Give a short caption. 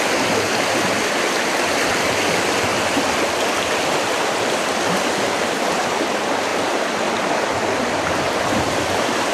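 Shallow rocky river running over stones.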